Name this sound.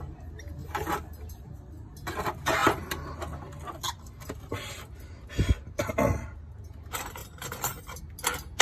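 hand tools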